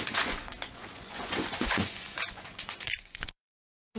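Handling noises from Lego parts and packaging on a wooden table: scattered knocks and clicks, the loudest a sharp knock about two seconds in. The sound cuts out abruptly in the last half second.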